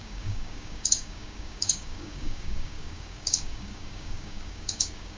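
Four faint, irregularly spaced computer mouse clicks over near silence.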